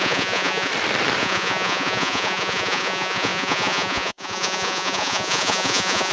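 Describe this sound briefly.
Heavy rain falling steadily onto a flooded street and lane, a dense hiss of drops hitting standing water.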